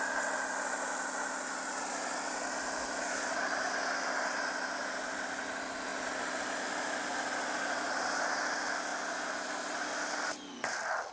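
Pressure washer running with a steady hum while the Adam's Premium Foam Cannon, fitted with a 1.1 mm orifice, sprays a hissing jet of foam. Near the end the spray cuts off briefly twice and the motor hum sags, then picks back up.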